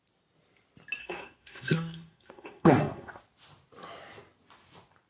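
Handling noise from a phone and its earphone microphone being moved and adjusted: a run of irregular rubs, scrapes and clacks, with the sharpest knock about three seconds in.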